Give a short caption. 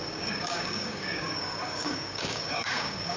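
A few sharp clicks and knocks as plastic dog bowls are handled and set down on a countertop.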